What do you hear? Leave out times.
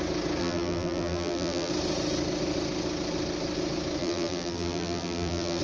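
Car engine idling steadily, with one tailpipe of its exhaust backbox blocked by a rag to push exhaust gas out through the box. The backbox is leaking at its front and back seams.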